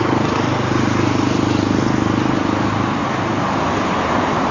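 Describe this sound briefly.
Boeing 767-200 freighter's twin General Electric CF6-80A turbofans running at taxi power close by, with a steady high whine over the jet noise.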